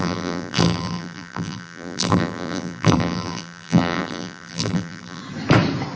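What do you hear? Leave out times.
A heavy steel bar clamp being swung and jolted to torque a Ruger Mark-series barrel into its receiver through a 3D-printed clamp jig.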